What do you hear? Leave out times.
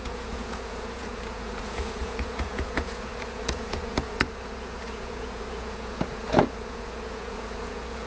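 Honeybees humming steadily around an open hive.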